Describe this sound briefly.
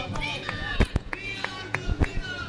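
Cricket players on the field shouting short, high-pitched calls.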